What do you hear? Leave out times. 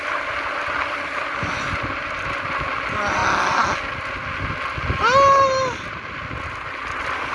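Steady rolling noise and wind rush from a fast downhill run on asphalt, with a constant hum.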